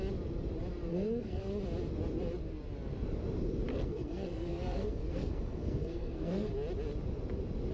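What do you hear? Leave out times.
Motocross bike engine, heard from a camera mounted on the bike, revving up and falling away again and again as the rider works the throttle and changes gear on a dirt track.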